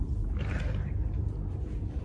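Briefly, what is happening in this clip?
Small toy trucks being pushed and set down on a hard floor.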